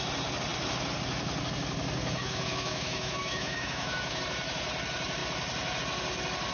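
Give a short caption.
Homemade band sawmill running steadily, its band blade ripping a teak board lengthwise.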